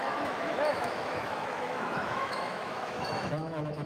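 Basketball being dribbled on a hard court, with spectators' voices chattering throughout.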